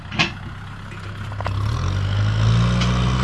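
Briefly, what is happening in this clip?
Kubota M6040SU tractor's diesel engine running steadily under load while pulling a disc plough.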